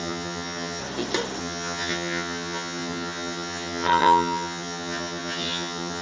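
Steel ladle knocking and clinking against an aluminium pot a few times while stirring whole spices in oil, one clink about three and a half seconds in ringing briefly, over a steady hum.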